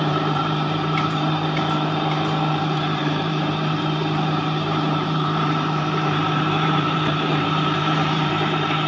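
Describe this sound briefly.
Motor-driven wood planer running steadily, a constant hum with a high whine from the spinning cutter head.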